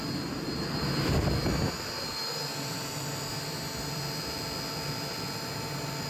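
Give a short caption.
Atlas Copco GA11FF 11 kW direct-drive screw air compressor running with its covers off: a steady machine drone from the electric motor and screw air end, with a faint high whine.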